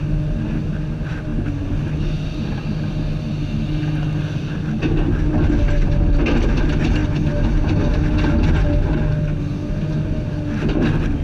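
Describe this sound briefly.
Komatsu 350 excavator's diesel engine and hydraulics heard from inside the cab, running steadily and working harder in stretches as the boom and bucket move.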